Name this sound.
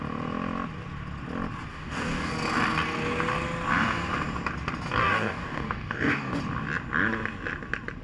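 dirt bike engine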